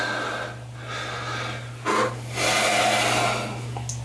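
A man breathing hard while holding a flexing pose: a short sharp breath about two seconds in, then a longer exhale, over a steady low hum.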